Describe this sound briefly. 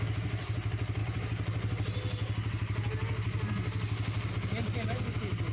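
Bajaj Pulsar N160 motorcycle's single-cylinder engine idling steadily.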